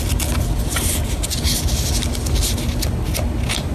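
Small squares of patterned craft paper being handled and flipped through: faint paper rustles and light ticks, with a couple of sharper ticks past the middle.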